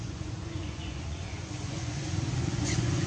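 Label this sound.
engine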